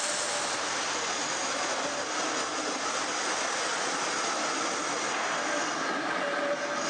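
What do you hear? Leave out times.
Green BVB Basel tram rolling over curved street track, its steel wheels squealing in a steady high tone above the rumble of the wheels on the rails.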